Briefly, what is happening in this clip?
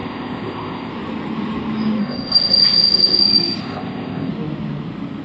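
Electric multiple-unit (EMU) local train running past at speed: a steady rumble of wheels on rails that eases slightly.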